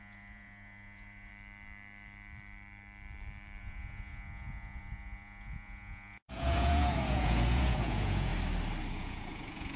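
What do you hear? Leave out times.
Diesel tractor engine idling with a steady buzzing hum.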